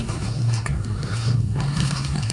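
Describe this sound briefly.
Close-miked chewing and biting of a chicken shawarma, wet mouth sounds with scattered small crunches and clicks. The paper wrapper crinkles as it is peeled back.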